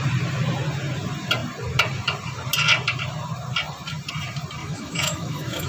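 Light metallic clicks and clinks, about eight scattered over a few seconds, as a new stabilizer end link is handled and fitted by hand into the front suspension. A steady low hum runs underneath.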